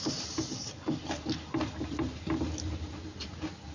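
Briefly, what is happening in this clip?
Close-miked eating sounds: irregular wet mouth clicks and smacks of chewing, with fingers mixing and squishing rice on a steel plate.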